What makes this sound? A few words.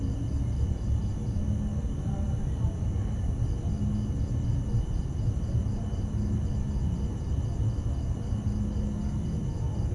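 cricket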